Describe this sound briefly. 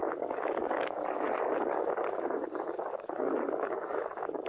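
A horse walking through snow, its hooves crunching unevenly, mixed with footsteps crunching in the snow close by.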